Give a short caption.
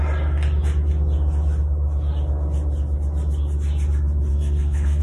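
Leather wraps being handled, folded and wrapped around a steel nail on a wooden tabletop.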